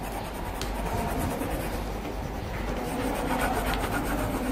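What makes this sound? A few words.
pencil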